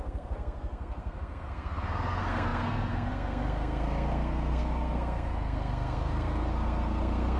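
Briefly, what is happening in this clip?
Honda Monkey 125's single-cylinder four-stroke engine under way on the road.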